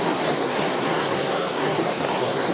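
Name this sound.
waterfall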